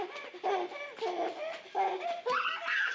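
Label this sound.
laughter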